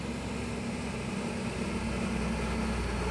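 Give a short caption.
Cabover diesel dump truck approaching, its engine drone growing steadily louder.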